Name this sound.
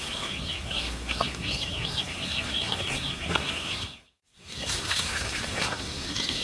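bird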